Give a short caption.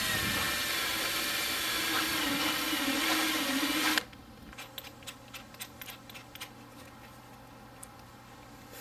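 Power drill running a step drill bit through the plastic front bumper.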